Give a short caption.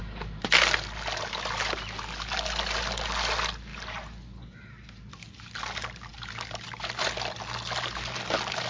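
Wet sand-cement lumps squeezed and crumbled by hand in a tub of water: sloshing and trickling as water and grit run off the pieces, with a few sharp splashes as chunks drop in.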